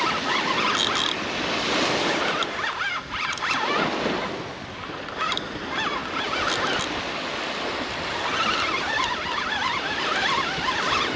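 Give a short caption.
Small surf waves breaking and washing on the beach, with wind buffeting the microphone.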